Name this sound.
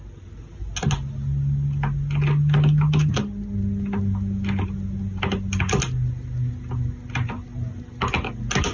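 stepper motor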